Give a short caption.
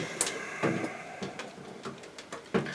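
Scattered light clicks and knocks of handling: a PC power supply and its loose bundle of cables being moved about on a tabletop.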